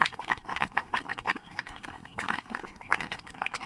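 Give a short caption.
Pot of corn grits boiling over a wood fire, with a dense run of quick, irregular pops and crackles.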